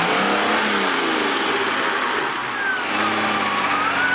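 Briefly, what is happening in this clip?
Off-road buggy's engine revving up and down under load while crawling on a tow line.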